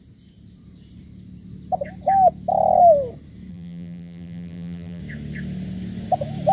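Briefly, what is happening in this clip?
Spotted dove (tekukur) cooing.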